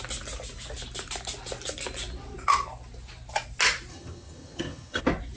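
A fragrance bottle being handled and sprayed: faint small handling ticks, then a few short, sudden spritz-like sounds, the loudest about two and a half and three and a half seconds in.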